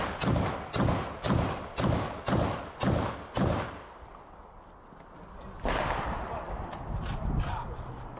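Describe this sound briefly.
A shot timer's steady start beep.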